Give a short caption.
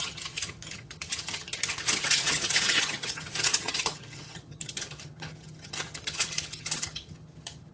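Shiny plastic candy wrappers of Bubulubu chocolate bars crinkling in repeated bursts as the packs are handled and opened.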